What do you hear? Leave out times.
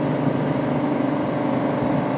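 DB Class 425 electric multiple unit standing at the platform with its on-board electrics and ventilation running: a steady hum with a few held tones.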